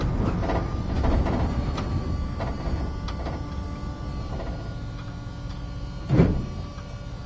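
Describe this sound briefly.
Truck driving in a parking structure.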